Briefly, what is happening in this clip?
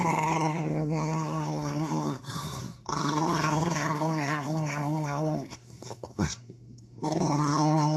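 Small dog making its playful "nom nom" growling grumble in five long bouts with short pauses between them.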